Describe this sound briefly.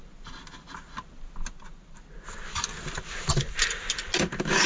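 A utility knife slicing through printed paper along a spirit level held as a straightedge.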